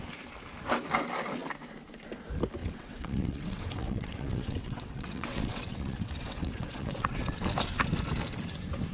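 Hardtail mountain bike rolling fast down rocky dirt singletrack: tyres crunching over dirt and stones, with sharp clattering knocks as it hits rocks, over wind rumbling on the microphone.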